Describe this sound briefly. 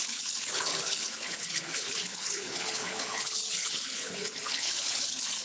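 Tap water pouring steadily into a stainless steel sink bowl, swirling and draining through the strainer.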